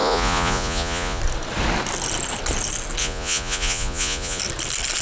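Irregular small clicks and light rattling from a baitcasting rod, reel and hard plastic lure being handled, with a louder knock at the start and a few short hissing scrapes.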